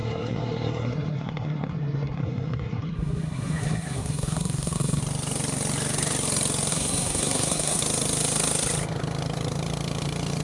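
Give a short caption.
Go-kart engine running at a fairly steady pitch.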